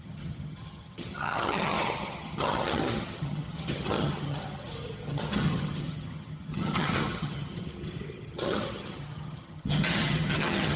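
Squash rally: the ball smacked by racquets and striking the court walls, about eight sharp hits starting about a second in, roughly one every second or so, each ringing briefly in the enclosed court.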